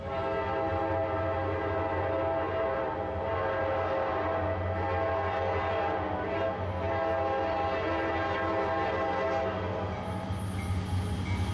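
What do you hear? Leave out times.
A CSX freight train's locomotive horn blows a long chord.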